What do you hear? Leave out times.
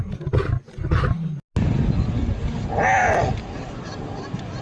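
Lions roaring and growling close up as they reach a pile of meat.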